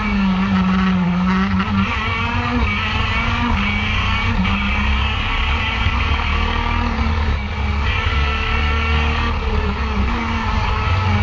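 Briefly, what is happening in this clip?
Two-stroke shifter kart engine at racing speed, its revs climbing and dropping again and again as it accelerates, shifts and slows for corners. Heard from the onboard camera, with wind and chassis rumble underneath.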